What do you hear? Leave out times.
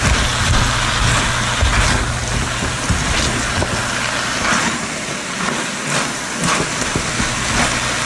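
Moose and vegetable stir fry sizzling in a hot wok as it is stirred with chopsticks, with frequent light scrapes and knocks against the pan.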